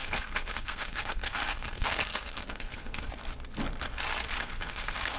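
Wet-erase marker scratching across a clear plastic dry-erase board in short irregular strokes while handwriting, with the tissue paper under the board crinkling.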